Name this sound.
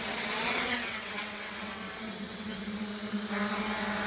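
multicopter drone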